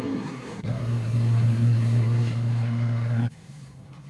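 A steady low rumble that grows louder about a second in and cuts off suddenly near the end.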